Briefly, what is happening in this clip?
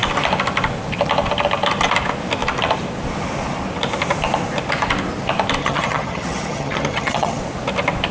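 Typing on a computer keyboard: faint runs of key clicks with short pauses between them.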